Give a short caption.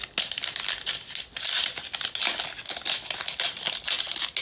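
Foil wrapper of a 1991 Upper Deck baseball card pack being torn open by hand.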